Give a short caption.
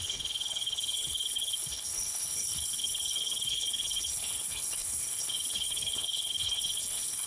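Outdoor insect chorus.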